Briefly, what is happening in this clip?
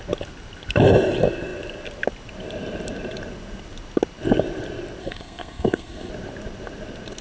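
Muffled underwater water noise heard through a GoPro's waterproof housing.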